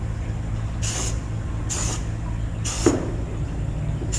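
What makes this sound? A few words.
spray paint can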